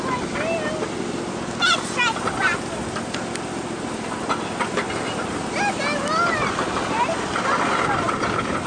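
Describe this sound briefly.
Small ride-on train running along its track: a steady engine drone with occasional clicks from the wheels and rails.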